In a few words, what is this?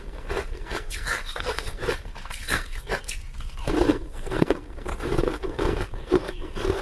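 ice chewing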